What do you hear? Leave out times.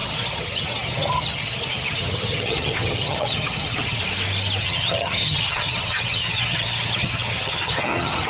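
Many small birds chirping and calling, a busy high-pitched chorus, over a low hum that fades in and out, with a few brief sharp clicks.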